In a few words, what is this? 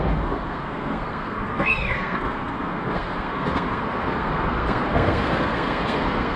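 road traffic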